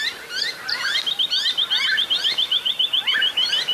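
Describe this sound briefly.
Dawn chorus of many birds: steady overlapping chirps and whistles.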